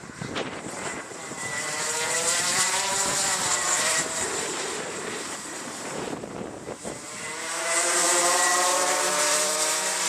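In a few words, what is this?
kart engine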